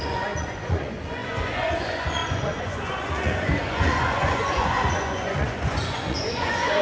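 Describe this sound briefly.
Basketballs bouncing on a hardwood court during a game, in a large reverberant gym, over the continuous talk and calls of players and spectators.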